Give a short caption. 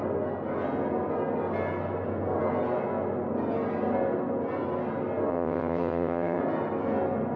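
Full peal of the Domtoren's big swinging church bells, all ringing together by hand in one continuous, dense clangour of many overlapping strikes and tones. The bells are heard loud and close from inside the bell chamber.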